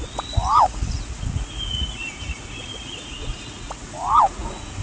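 An animal call, a short cry that rises and then falls in pitch, heard twice about three and a half seconds apart, over outdoor ambience with faint high bird chirps.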